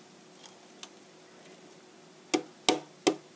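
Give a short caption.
Stainless steel box grater rapped sharply to knock loose the grated apple stuck inside it.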